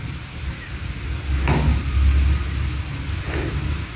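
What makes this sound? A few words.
knock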